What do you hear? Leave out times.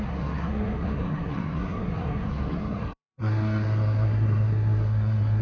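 Heavy farm diesel engines running steadily: a John Deere combine harvesting corn alongside a tractor, heard from the tractor's cab.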